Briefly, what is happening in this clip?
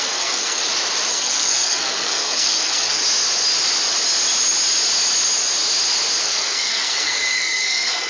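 R160B subway train's steel wheels squealing on a curved track as the train runs into the station: very loud, piercing high-pitched screeches held over the rumble of the passing cars.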